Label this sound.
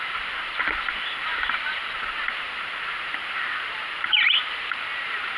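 bird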